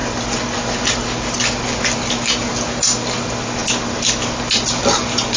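Eating sounds of a person chewing raw mullet sashimi and picking it up with chopsticks: irregular short wet clicks, the sharpest about two and a half seconds in, over a steady low hum.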